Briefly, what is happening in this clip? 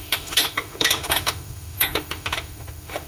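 Ratcheting torque wrench clicking in short, uneven runs as tractor wheel bolts are turned through an offset extension, some clicks with a light metallic ring.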